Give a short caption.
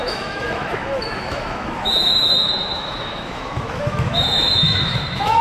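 Indoor volleyball match in a large echoing hall: background chatter and scattered ball hits. A series of short, high, steady-pitched squeals comes through.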